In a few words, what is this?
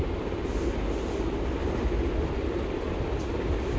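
room noise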